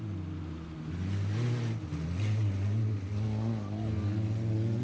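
Autocross race cars' engines revving hard across a dirt field, the pitch rising and falling as the drivers work the throttle, with a rushing hiss partway through.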